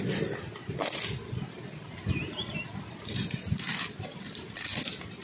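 Green chillies being sliced against a curved iron sickle-style blade: faint, crisp snaps, roughly one a second, as each piece is cut off.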